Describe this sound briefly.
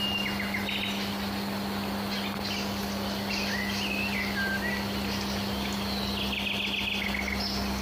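Small birds chirping and trilling, with many short high calls scattered throughout.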